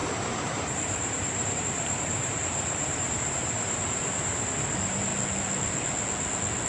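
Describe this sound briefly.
Steady rush of a forest stream flowing over rocks.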